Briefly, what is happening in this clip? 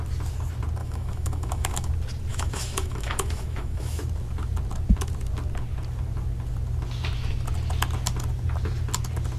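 Many light, irregular clicks and taps at a desk, like keyboard typing, over a steady low hum.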